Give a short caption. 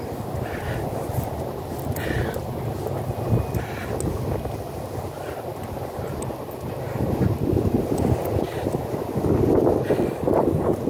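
Wind rumbling on the camera's microphone, with faint footsteps on a concrete path.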